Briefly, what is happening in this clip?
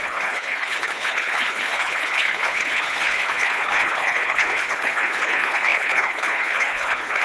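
Theatre audience applauding.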